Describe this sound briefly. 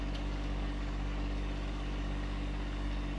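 John Deere compact tractor's diesel engine idling steadily at close range.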